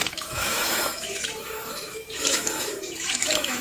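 Diluted liquid organic fertilizer poured from a bucket onto soil around young plants: a faint, steady trickle of liquid soaking into the ground.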